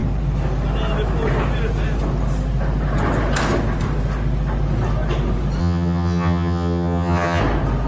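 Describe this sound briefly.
Heavy construction machinery running in a tunnel, with voices in the background and a few sharp knocks.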